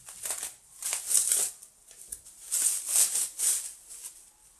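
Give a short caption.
Bubble wrap and plastic packaging crinkling and rustling in quick irregular bursts as it is handled and pulled open by hand.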